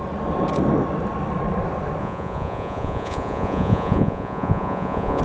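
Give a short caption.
Airbus Beluga XL flying low overhead.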